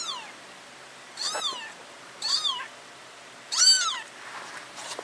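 A young kitten mewing four times: short, high-pitched cries that each rise and fall in pitch, about a second apart.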